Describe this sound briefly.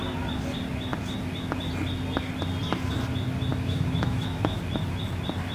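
Chalk writing on a blackboard.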